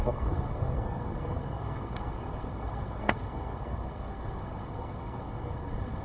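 A golf club strikes a ball off the tee once, a single sharp crack about three seconds in, over steady high insect chirring.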